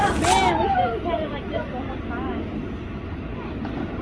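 A splash of water into an inflatable water slide's pool at the start, with children's voices calling out briefly over a steady rushing noise from the slide's blower fan and the spraying hose.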